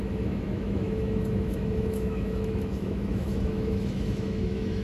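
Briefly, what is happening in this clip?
Steady cabin noise inside an Airbus A321neo airliner: a low engine and airflow rumble with a constant low hum, unchanging throughout.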